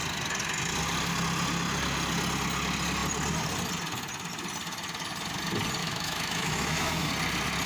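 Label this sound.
tractor engine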